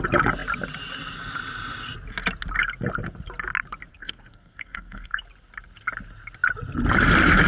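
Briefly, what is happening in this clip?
Scuba diver breathing through an open-circuit regulator underwater.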